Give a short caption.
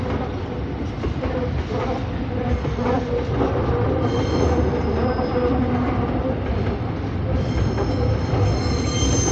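Freight train of container wagons rolling past, a steady rumble with occasional clacks of wheels over rail joints.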